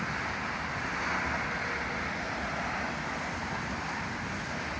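Freight train of container wagons rolling past, a steady noise of wheels on the rails.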